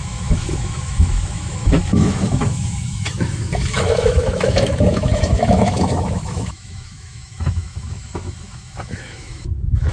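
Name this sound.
pouring water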